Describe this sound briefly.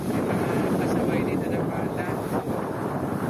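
Surf breaking and washing up a sandy shore in strong waves, a steady rushing wash, with wind buffeting the microphone.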